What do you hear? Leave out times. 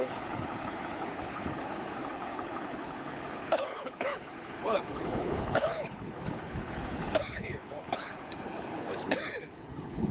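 Steady hum of vehicle engines and traffic.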